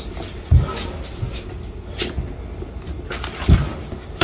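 Cardboard product box being handled as its lid is worked off: faint rubbing, a soft low thump about a second in and another near the end, followed by a few quick knocks.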